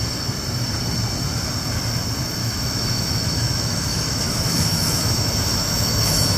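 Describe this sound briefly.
Double-stack intermodal container train rolling past, its well cars rumbling on the rails.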